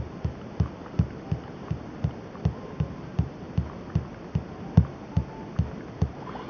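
Littlest Pet Shop phone game's sound from the phone's speaker: a steady beat of short low thumps, about three a second, stopping a little over a second before the end.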